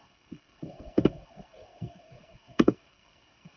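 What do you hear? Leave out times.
Computer mouse clicking, picked up faintly.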